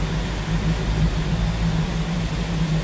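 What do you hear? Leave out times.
Low, steady drone and hum heard from inside a car's cabin as it creeps across a ferry's car deck, with the car's own engine and tyres under the ship's machinery and ventilation hiss.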